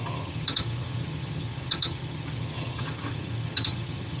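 Computer clicks: three quick double clicks, a little over a second apart, over near silence with a faint steady low hum.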